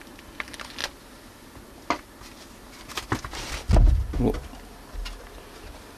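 A few light taps and clicks. About four seconds in, a cat gives a loud, short meow falling in pitch, then a softer one half a second later.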